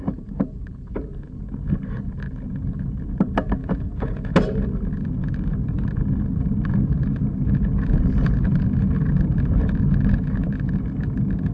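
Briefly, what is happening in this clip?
Wind rushing over the microphone of a bicycle's handlebar-mounted camera.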